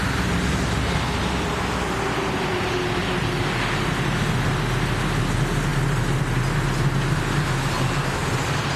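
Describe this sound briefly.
Daewoo (Doosan) tracked excavator's diesel engine running steadily while its hydraulics swing the upper structure and move the boom.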